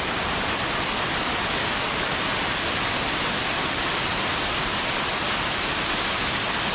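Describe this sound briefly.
Waterfall plunging into a rocky pool: a steady, unbroken rush of falling water.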